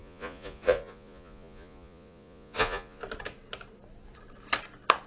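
Sharp plastic clicks and taps from a Sylvania 14-inch portable Blu-ray/DVD player as a disc is loaded and its top lid is shut. The clicks come one at a time, several seconds apart.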